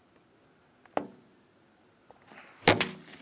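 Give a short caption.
Scattered sharp knocks and clicks, a few at a time, in a room.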